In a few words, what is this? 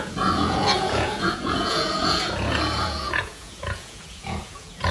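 pig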